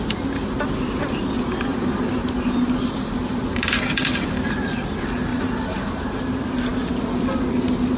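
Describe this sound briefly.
Steady low mechanical hum with a held tone throughout.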